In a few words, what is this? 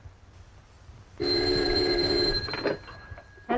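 telephone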